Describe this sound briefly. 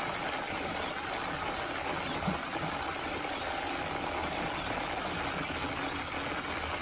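Steady noise of a vehicle driving through heavy rain, heard from inside: engine running, tyres on a wet road and rain hitting the windshield.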